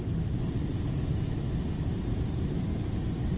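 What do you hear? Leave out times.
Steady low rumble inside the cabin of a four-engined Boeing 747 on final approach with its flaps extended: jet engine and airflow noise heard from a seat beside the wing.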